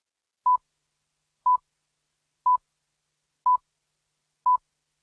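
BBC time signal pips: five short, steady high beeps exactly a second apart, then a longer sixth pip. The long last pip marks the exact time.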